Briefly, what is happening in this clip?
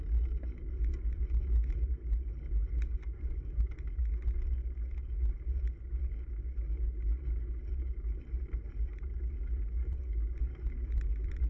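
Cyclocross bike riding over rough grass and dirt, heard through a camera mounted on the handlebars: a loud, steady low rumble of wind and vibration.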